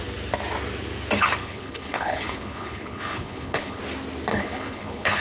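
A perforated steel spatula stirring amaranth greens and moong dal in a stainless steel pan, with sharp metal scrapes and clinks about once a second over a light sizzle of frying.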